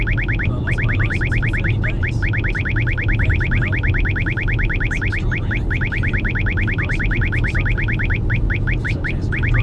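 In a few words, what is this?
radar detector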